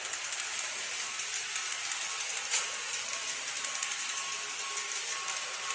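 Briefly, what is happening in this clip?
Model train running on sectional track: a small electric motor whirring with a steady hiss and a fine patter of clicks from the wheels on the rails.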